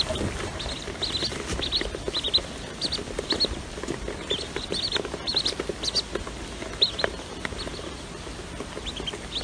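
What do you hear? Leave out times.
A group of ducklings peeping: a steady stream of short, high peeps.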